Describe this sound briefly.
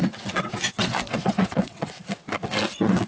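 Scattered clinks, taps and knocks of metal parts being handled: cut bolts, nuts and a stainless steel cage being taken off a sonar transponder's end cap. The handling gets busier.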